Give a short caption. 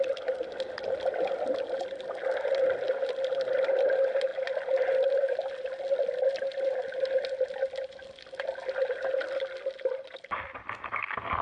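Muffled water sloshing and gurgling heard through an underwater camera housing, with scattered splashes from a dog paddling and a snorkeler swimming at the surface.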